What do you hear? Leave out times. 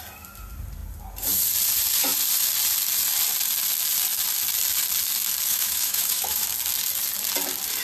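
Dosa sizzling on a hot tawa.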